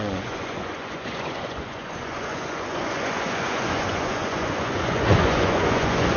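Sea waves washing against the rocky shore, with wind on the microphone; the surf grows louder from about three seconds in, with a bigger wave about five seconds in.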